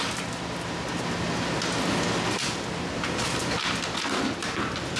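Dogs milling around a cat on a hard floor: a handful of short sharp scuffs and clicks, most in the second half, over a steady hiss with a faint low hum.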